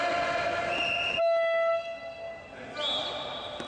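A horn blasts once, suddenly, for about half a second: a steady, buzzer-like tone that then fades away, after some voices.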